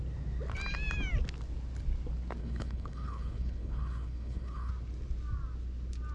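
Stray cats meowing: one loud meow that rises and falls about half a second in, then five short, quieter falling mews at an even pace from about two and a half seconds in.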